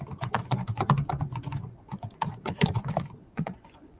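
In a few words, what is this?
keyboard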